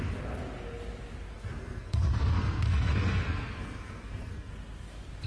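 Basketball bouncing on a hardwood gym floor: two heavy thuds about two seconds in, a little over half a second apart, echoing in the hall.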